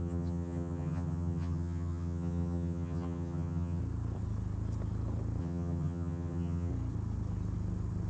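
Ford Sierra RS Cosworth's turbocharged 2.0-litre four-cylinder engine idling steadily through a large-bore exhaust tailpipe, loud and deep with a slight regular lope.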